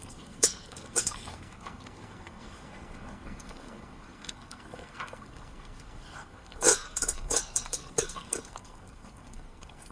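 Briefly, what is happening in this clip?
German shepherd mix chewing and crunching raw food from a stainless steel bowl.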